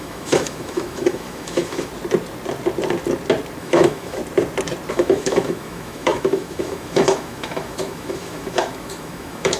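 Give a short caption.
Baby frilled dragons chewing feeder insects.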